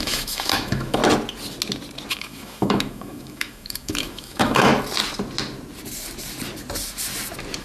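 Paper planner stickers being handled, peeled and pressed down on the page: irregular rustling and crackling, the loudest burst about four and a half seconds in.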